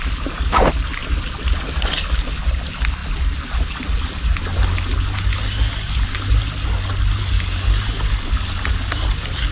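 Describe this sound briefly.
Water pouring and trickling from a pipe into a canal, a steady low rumble underneath, and a few sharp clicks.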